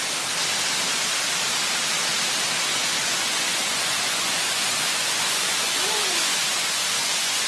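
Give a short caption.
Row of fountain water jets arcing from a wall and splashing into a pool: a steady, even splashing hiss.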